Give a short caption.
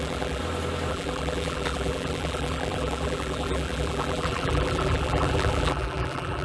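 Diesel engine of a CAT compact track loader running steadily, driving a Digga cement mixer attachment through its hydraulic auger drive.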